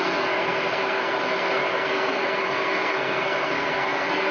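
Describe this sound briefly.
Lathe spindle running at a steady speed with a faint whine, while a hand file is held against the spinning aluminium part to deburr it.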